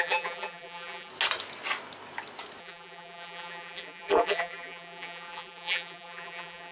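A black ladle knocking against a pot and glass jars as pieces of peeled zucchini are spooned into the jars: a few scattered clinks and soft knocks, the loudest about four seconds in.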